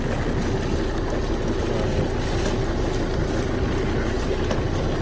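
Steady noise on a small boat: a low engine hum under wind buffeting the microphone.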